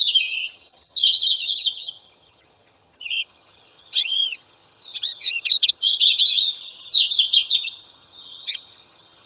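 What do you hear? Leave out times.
Small birds chirping and calling.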